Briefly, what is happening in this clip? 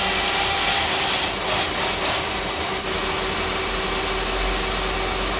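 Gear-cutting machine running steadily as a disc milling cutter cuts teeth into a steel spur gear blank: a steady hum under an even hiss of cutting.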